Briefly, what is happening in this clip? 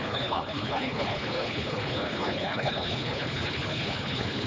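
Street ambience of a marching crowd: many voices over passing traffic.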